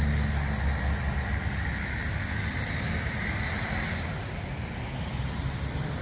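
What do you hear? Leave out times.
Road traffic.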